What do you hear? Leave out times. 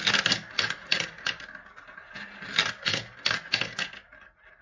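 Marbles rolling and clacking through a clear plastic marble run: a steady rolling hiss from the funnels with a rapid, uneven patter of sharp clicks as marbles drop through tubes and hit the ramps.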